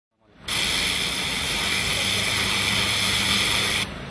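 High-pressure cleaner's water jet spraying a concrete wall: a loud, steady hiss that starts suddenly under a second in, with a faint low hum beneath, and cuts off abruptly.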